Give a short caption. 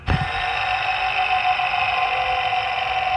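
Pulley of an old serpentine belt tensioner from a Ford F-250, turned by hand: brief handling noise.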